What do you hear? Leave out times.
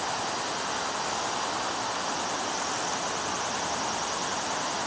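Steady, even outdoor background hiss with no distinct calls or events.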